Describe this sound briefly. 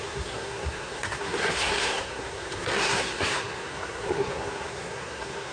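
Kayak paddle strokes through calm water: three splashing dips of the blades, with a couple of sharp clicks.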